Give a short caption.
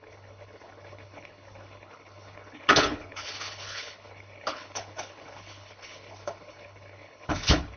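A spoon clanks against a steel soup pot.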